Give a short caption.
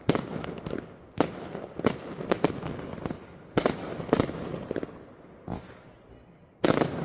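Aerial fireworks firing and bursting in rapid succession: dense, overlapping bangs for about the first two-thirds, thinning to scattered single bangs.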